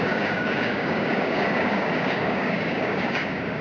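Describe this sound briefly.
New York City subway R160 train pulling out, its propulsion motors whining in a series of stepped tones as it accelerates. The whine gives way to a loud, steady running noise of wheels on rail, with high wheel squeal in the later part.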